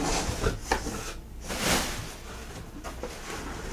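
Cardboard packaging being handled and shifted: a few light knocks, then a soft scraping rustle about two seconds in.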